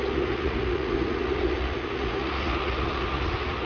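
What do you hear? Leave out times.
Steady rush of wind and tyre noise on a bicycle-mounted camera moving at about 40 km/h in a pack of road cyclists, with a low rumble and no pauses.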